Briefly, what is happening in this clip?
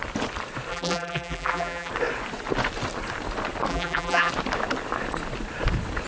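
Mountain bike rolling down a rocky dirt singletrack: tyres crunching over gravel and loose stones, with frequent sharp knocks and rattles from the bike over the bumps.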